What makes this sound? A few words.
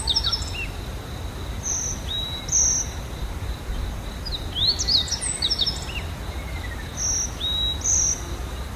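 birds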